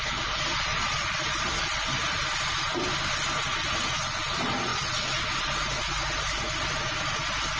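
Adobo sauce of soy sauce and vinegar bubbling around chicken pieces in a frying pan: a steady hiss as the sauce cooks down. A plastic spatula stirs through the chicken.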